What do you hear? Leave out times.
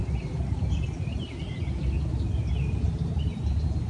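Several small songbirds chirping and twittering.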